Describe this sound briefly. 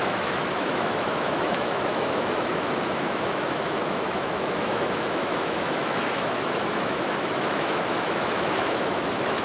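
Rushing water of the Ursul, a mountain river, a steady, unbroken flow.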